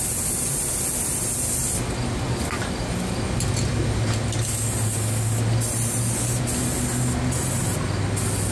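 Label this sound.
spray can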